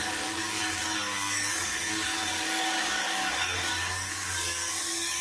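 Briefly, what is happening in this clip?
Angle grinder with a cut-off disc running steadily under load as it cuts through the finned metal casting and resin potting of a failed motorcycle regulator/rectifier held in a vise.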